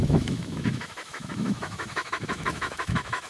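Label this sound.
dog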